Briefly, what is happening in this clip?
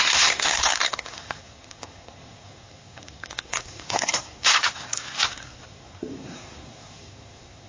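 Foil sachet and plastic packaging of a Kracie Nerunerunerune candy kit crinkling as they are handled.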